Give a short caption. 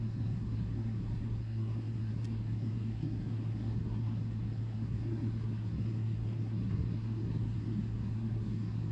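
Steady low rumble and hum inside a jet airliner's cabin as it taxis with its engines running.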